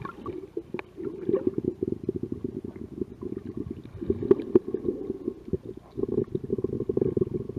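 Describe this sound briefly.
Muffled underwater rumble and sloshing of water moving around a camera held under the surface, coming in irregular surges.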